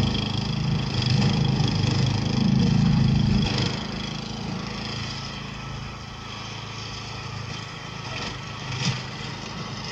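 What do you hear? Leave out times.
Walk-behind dethatcher's small engine running steadily.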